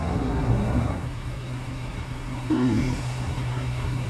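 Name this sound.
hum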